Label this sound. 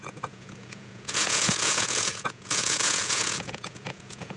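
plastic bag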